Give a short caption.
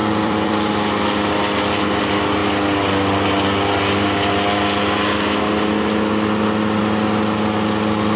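Tractor engine running steadily at working speed, driving a fodder chopper that cuts green stalks and blows the chopped fodder out of its spout.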